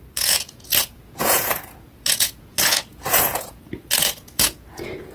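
Small metal charms clinking as they are dropped from a pouch onto a tray, about a dozen light, bright clinks at irregular intervals.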